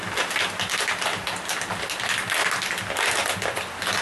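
Small plastic accessory bag being handled and opened, a faint run of crinkles and clicks, with a few louder clusters.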